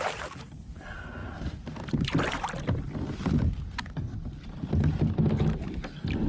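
Irregular knocks and bumps on a plastic fishing kayak, with splashes of water, while a hooked smallmouth bass fights beside the boat. The loudest knock comes about four and a half seconds in.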